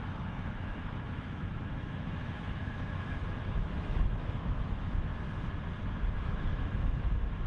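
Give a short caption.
Claas Lexion 8900 combine harvester running.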